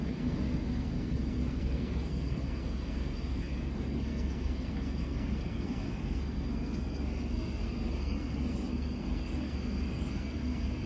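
Steady low rumble of a Boeing 777-200ER's jet engines as it lands and rolls out on the runway, with a faint steady high whine above it.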